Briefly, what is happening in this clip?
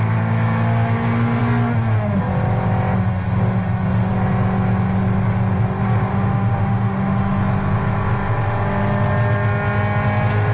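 Toyota racing car's engine heard from inside the cockpit, running loud at high revs under load, its pitch slowly climbing as the car accelerates.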